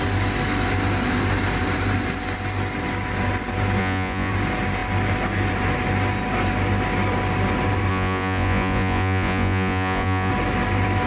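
Steady hiss and hum of compressed air and compressor machinery, with a faint steady whine, as air from a hose pressurises a screw compressor's oil tank to drive the old oil out.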